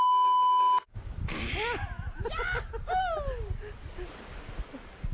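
A loud, steady test-tone beep at one pitch, the sound of a TV colour-bars test pattern, lasting about a second and cutting off sharply. Then wind rumbles on the microphone with surf, and short bursts of voices and laughter.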